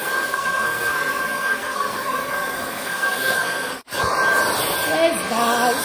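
Handheld hair dryer running steadily: a constant rush of blown air with a steady high whine. The sound cuts out for an instant about four seconds in, then carries on.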